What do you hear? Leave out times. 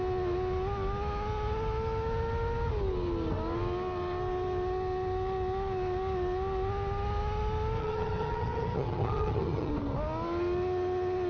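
On-board sound of a Restricted 600 micro sprint's 600cc motorcycle engine running hard at high revs.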